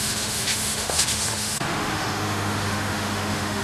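Hand wet-sanding of a plastic headlight lens with 800-grit sandpaper: quick back-and-forth scratchy strokes that stop abruptly about two seconds in, taking off the old coating and yellowed oxidation. After that comes a steady low hum and hiss with faint high chirps repeating a few times a second.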